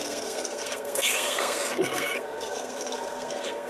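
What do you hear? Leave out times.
Carpet shampoo poured cupful by cupful from a measuring cap into a carpet cleaner's plastic water tank.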